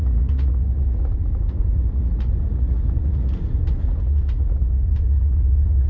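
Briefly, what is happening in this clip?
Riding inside a bus: the engine runs under a low rumble.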